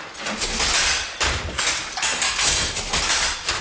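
A wooden treadle-worked Jacquard hand loom weaving, making a loud din: a steady rhythm of heavy knocks and clattering thuds, roughly one to two strokes a second.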